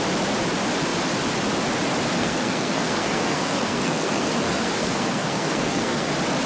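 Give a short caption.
Flood-swollen Jinsha River rushing through the narrow Tiger Leaping Gorge.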